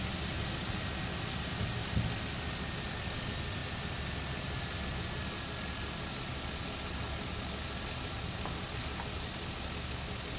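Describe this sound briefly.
Ford Explorer's 4.0-litre SOHC V6 running steadily at idle, with a steady high hiss over the engine note.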